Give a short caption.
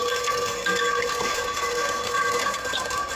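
Hollow plastic ball-pit balls pouring out of a bucket and pan, clattering into a metal pan and bouncing on the floor as a dense patter of light clicks.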